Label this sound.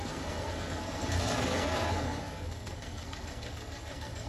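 truck engine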